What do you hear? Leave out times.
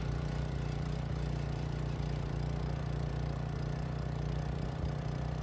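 Small gasoline engine of a Generac electric-start pressure washer running at a steady speed, just started on its push-button electric start, which has never worked before.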